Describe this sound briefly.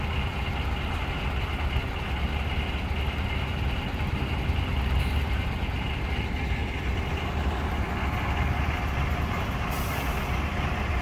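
Truck engine running steadily.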